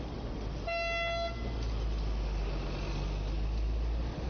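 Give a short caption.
City street and tram rumble.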